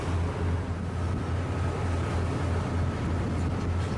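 Cruise boat's engines running with a steady low drone that throbs slightly, over a steady hiss of wind and water.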